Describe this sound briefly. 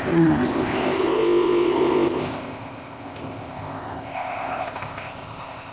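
Beam 287S central vacuum with an electric powerhead running on carpet: a loud steady motor hum over the rush of suction.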